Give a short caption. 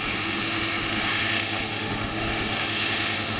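Paramotor (powered paraglider) engine and propeller running at takeoff power, a steady droning tone.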